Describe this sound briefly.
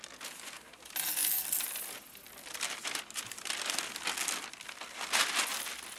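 Thin plastic carrier bag rustling and crinkling in irregular bursts as a football is put into it.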